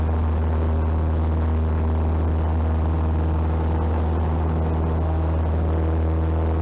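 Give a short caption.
The Cessna 172's piston engine and propeller, heard loud from inside the cabin.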